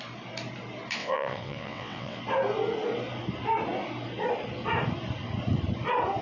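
A dog yapping in short barks, roughly one a second. About half a second in, two sharp clicks come from the selfie-stick tripod being handled.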